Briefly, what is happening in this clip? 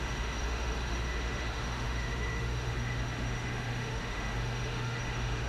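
Cruise ship engine-room machinery running steadily and loudly: a deep hum with several thin high whines held over it.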